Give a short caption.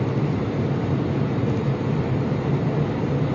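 Steady airliner cabin noise, a low drone of engines and airflow.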